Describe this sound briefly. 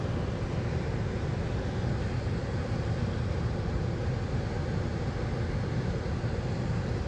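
Steady rushing of fast-flowing river water, with wind buffeting the microphone.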